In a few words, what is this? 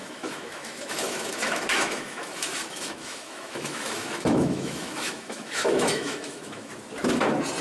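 door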